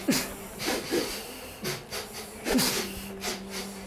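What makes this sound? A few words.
human sneeze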